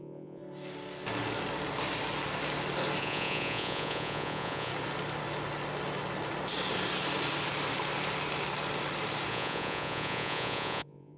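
Fish shallow-frying in hot oil in a pan: a steady sizzle that starts about a second in, grows louder partway through and cuts off sharply near the end.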